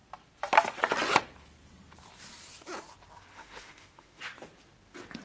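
Steel messer blade sliding into its leather scabbard about half a second in: a short, loud burst of scraping and clicks. A few softer knocks and rubs follow.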